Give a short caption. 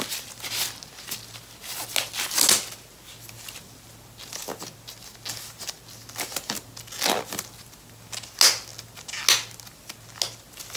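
Thin white plastic gloves crinkling and crackling as gloved hands rub together and a glove is worked off, in irregular sharp crackles, some much louder than others.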